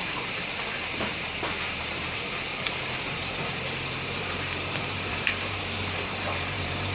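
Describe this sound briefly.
Open wood fire of split bamboo and logs burning, with scattered small crackles and pops, over a steady high-pitched hiss and a low hum.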